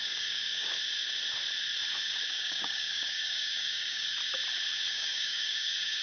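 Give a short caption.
Steady high-pitched drone of a forest insect chorus, with faint scattered ticks from the charcoal fire beneath the grilling fish.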